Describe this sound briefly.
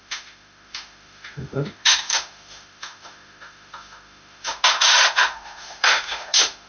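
AR-15 being worked by hand with an aluminum GI magazine: a series of sharp metallic clacks and clicks in separate bursts as the magazine is seated and the charging handle is run, ending with the bolt locking back on the empty magazine.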